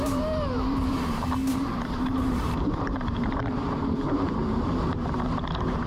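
Jet ski engine running at a steady pitch at cruising speed, heard from the seat of the moving craft, with wind buffeting the microphone.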